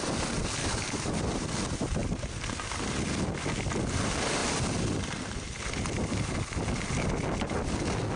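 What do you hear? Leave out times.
Wind buffeting the action camera's microphone during a fast downhill ski run at about 50 km/h, with the rushing hiss and scrape of skis over groomed, chopped-up snow.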